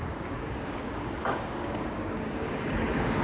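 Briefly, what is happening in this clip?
Road traffic on a city street, with a motor vehicle passing close.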